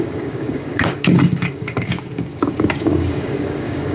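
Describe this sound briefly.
Scattered clicks and knocks of a screwdriver working at the terminals of a variac in a wooden case.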